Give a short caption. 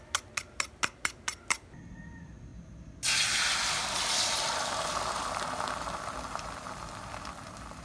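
Eggs beaten in a bowl.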